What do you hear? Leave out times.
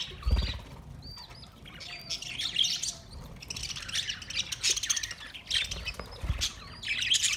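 A flock of budgerigars chattering in bursts of warbling chirps and squawks, with a few short low thumps.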